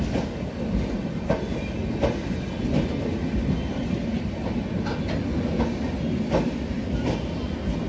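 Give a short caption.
Passenger train coaches rolling past along a platform on arrival: a continuous rumble with the wheels clicking over rail joints.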